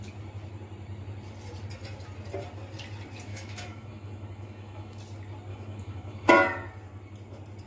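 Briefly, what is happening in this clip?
Stainless steel bowl and pot clanking against each other as soaked rice is tipped into a steel handi of hot water: three sharp clanks.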